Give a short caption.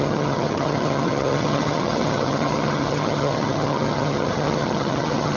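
Steady drone of a motor fishing boat's engine under the wash of breaking surf.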